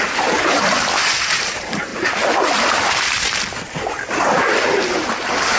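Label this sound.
shovel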